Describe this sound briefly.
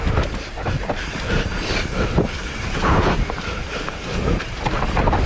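Mountain bike being ridden over rough trail: a continuous rattle and clatter of the bike and tyres over the ground, with a heavy rumble underneath.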